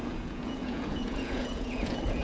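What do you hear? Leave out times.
Mountain bike rolling over a trail, its tyres crunching and the bike rattling over loose stones and gravel, with a steady low rumble.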